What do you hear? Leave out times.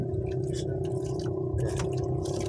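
A steady mechanical hum with one strong even tone, with small clicks and taps over it.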